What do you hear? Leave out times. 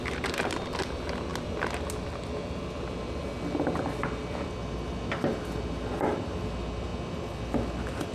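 Scattered food-handling noises: metal tongs clicking, a plastic vacuum bag crinkling and plastic containers knocking as sauce-marinated pork ribs are lifted out and handled. The sounds come as irregular sharp clicks and knocks.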